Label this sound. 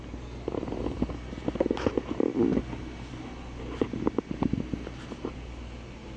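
3D printer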